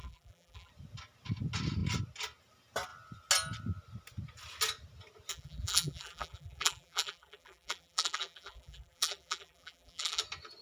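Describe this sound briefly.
Irregular metallic clicks and clanks with a few dull low thuds from the metal parts of a hand pump being worked on.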